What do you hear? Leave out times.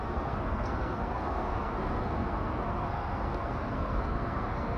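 Steady harbour and shipyard ambience: a low rumble under an even hiss, with a constant mid-pitched hum from distant machinery and no distinct events.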